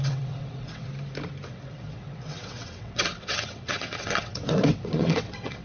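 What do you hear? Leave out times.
Light clicks and clatter of small objects being handled.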